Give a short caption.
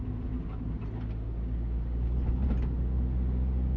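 Honda Civic Type R EP3's 2.0-litre four-cylinder engine heard from inside the cabin while lapping a circuit, its revs rising and falling through the corners.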